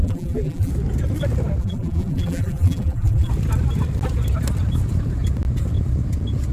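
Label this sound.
bus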